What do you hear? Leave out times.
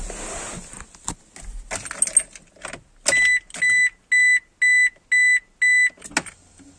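Keys jangling and rustling in a car's cabin with a sharp click.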